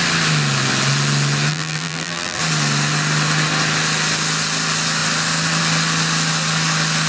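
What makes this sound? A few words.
tractor engine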